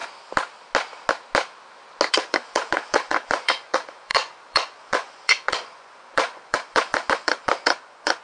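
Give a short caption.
Drumsticks striking a hard surface in a fast drum pattern.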